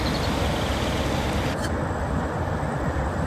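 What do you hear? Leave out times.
Low, steady rumble of an inland cargo ship's diesel engine passing on the river, slowly growing louder as the ship draws nearer.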